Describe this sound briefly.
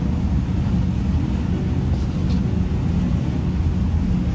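Loud, steady low rumble of a restaurant kitchen running.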